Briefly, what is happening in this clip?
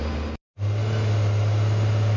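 Nissan Cefiro A31's engine pulling under load on a chassis dynamometer.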